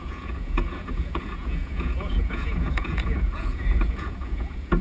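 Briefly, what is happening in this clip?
Wind buffeting the camera's microphone.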